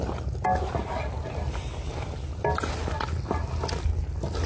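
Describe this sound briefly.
A spoon stirring beef karahi in a large aluminium pot, scraping through the meat with several sharp knocks against the pot that ring briefly. A steady low rumble runs underneath.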